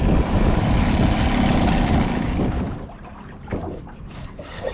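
Wind buffeting the microphone over choppy lake water, easing about three seconds in. After that, a few small slaps of water against the side of an aluminum boat are heard.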